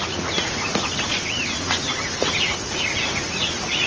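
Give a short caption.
Small birds chirping, many short chirps that rise and fall in pitch and overlap one another without a break, over a steady outdoor hiss.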